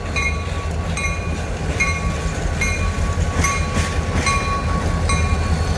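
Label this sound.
freight train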